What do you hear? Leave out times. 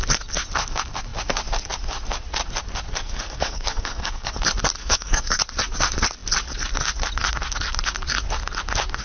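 A rabbit rapidly crunching and chewing a carrot stick held up to a close microphone: a dense run of quick, irregular crisp clicks.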